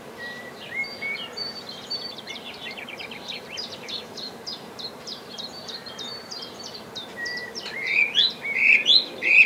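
Small garden songbirds singing: many quick, overlapping high chirps and trills, with louder, lower notes in the last couple of seconds.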